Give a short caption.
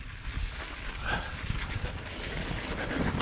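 Wind buffeting the microphone over the clatter of a mountain bike moving over a dirt trail, with many short rattles and knocks.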